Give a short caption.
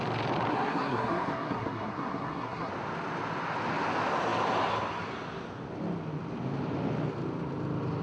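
Custom chopper motorcycle engine on the road.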